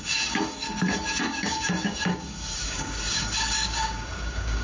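Pastry brush swept back and forth across a non-stick frying pan, spreading oil: a quick run of scratchy strokes for about the first two seconds, then softer, fainter brushing.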